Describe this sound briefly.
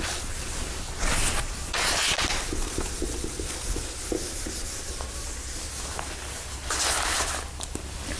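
Whiteboard duster rubbing across a whiteboard, wiping off marker writing in a series of strokes.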